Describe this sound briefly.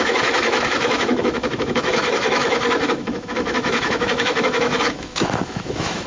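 Plastic scraper card drawn back and forth across a hardened wax fill in a finished wood surface, scraping the excess wax level with a rapid scratchy rasp.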